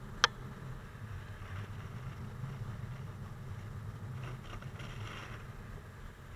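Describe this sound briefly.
Snowboard running over packed snow, heard from a camera on a selfie stick.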